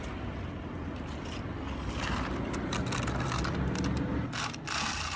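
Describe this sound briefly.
Plastic bucket of a Bruder CAT compact track loader toy scraping and pushing gravel across wet concrete.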